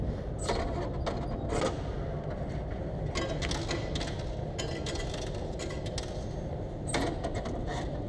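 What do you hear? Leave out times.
Paris Métro ticket vending machine being used: a run of sharp clicks and clunks from its mechanism over a steady low hum.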